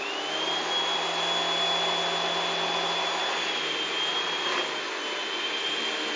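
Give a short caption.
A 6-gallon, 2.25-horsepower wet/dry shop vacuum switched on, starting abruptly and running with a steady high whine.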